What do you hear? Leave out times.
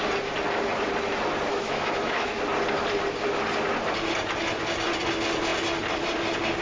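Diesel shunting locomotive running along the line, heard from its cab: a steady engine drone over the rattle and clicking of the wheels on the track.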